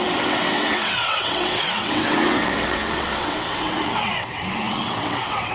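Electric hand drill running steadily as its bit grinds into the metal lock of a motorcycle fuel-tank cap, drilling it out because the key is lost. Its pitch rises and falls again and again as the bit bites.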